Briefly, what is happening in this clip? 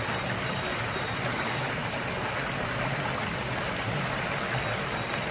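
Stream water rushing steadily over a small weir.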